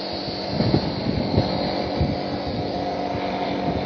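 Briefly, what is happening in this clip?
WLtoys V959 toy quadcopter's small electric motors and propellers whining steadily in flight.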